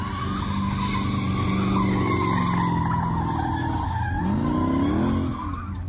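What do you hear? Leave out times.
A car spinning its tyres in a burnout.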